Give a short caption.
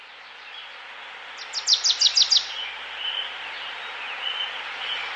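Birds chirping over a steady background hiss that fades in.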